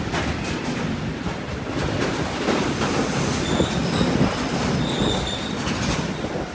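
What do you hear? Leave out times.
Freight train of tank wagons rolling past close by.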